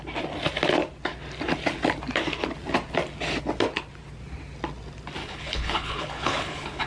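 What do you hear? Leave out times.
Scissors cutting through the packing tape on a small cardboard box, a quick run of sharp snips and crackles.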